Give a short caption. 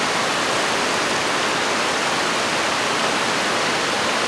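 Fast mountain stream rushing over rocks in white water, a steady, unbroken rushing noise.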